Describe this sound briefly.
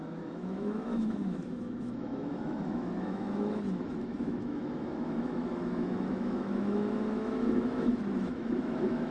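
Hyundai Grand i10 Nios petrol engine heard from inside the cabin under full acceleration.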